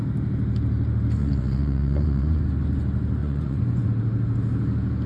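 Boat engine running at a steady speed, a continuous low hum.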